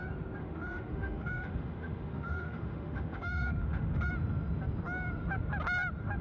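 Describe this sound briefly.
Freight train cars rolling past with a steady low rumble.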